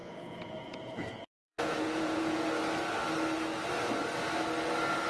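JR West 225 series electric train running, heard from on board: a steady rumble and hiss with a few steady humming tones. After a short break about a second in, the running noise returns much louder.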